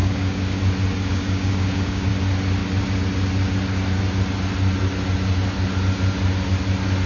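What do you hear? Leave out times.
A motor running steadily, giving a constant low hum that does not change in pitch.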